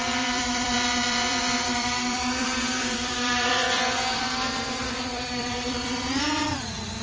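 MJX Bugs 5W quadcopter's four brushless motors and propellers whining steadily as it hovers. About six seconds in, the pitch rises briefly and then falls back.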